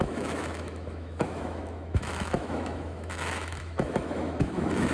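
Aerial fireworks display: about eight sharp bangs of shells bursting, irregularly spaced, with a dense crackle of bursting stars between them.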